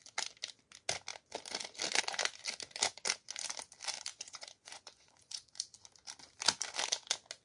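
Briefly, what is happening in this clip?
Foil Yu-Gi-Oh booster pack wrapper crinkling and tearing as it is opened by hand, in a long run of sharp crackles.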